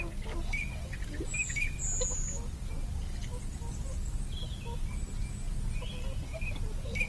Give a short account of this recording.
teal call soundscape ... dpa 4060s clipped to bag to zoom f6 ... folly pond hide ... bird calls from ... snipe ... redwing ... whooper swan ... shoveler ... mute swan ... moorhen ... wigeon ... barnacle geese ... pink-footed geese ... time edited unattended extended recording ... background noise ...